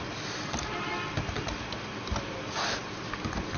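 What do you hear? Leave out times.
Computer keyboard being typed on in irregular runs of key clicks, over a steady low hum.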